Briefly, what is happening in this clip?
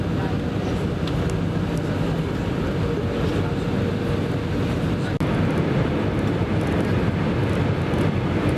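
Airbus A319 cabin noise on approach and landing: the steady rumble of engines and airflow with a faint steady hum.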